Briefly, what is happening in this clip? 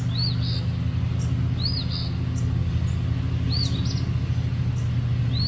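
A small songbird calling repeatedly.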